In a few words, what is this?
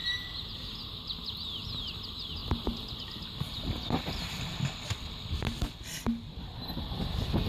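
outdoor ambience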